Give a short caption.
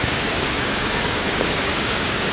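Steady rush of falling water: a small waterfall pouring into a rock pool.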